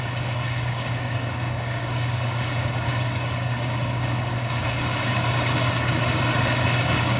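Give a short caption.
Case IH 2166 Axial-Flow combine running while harvesting corn: a steady engine and threshing hum that grows steadily louder.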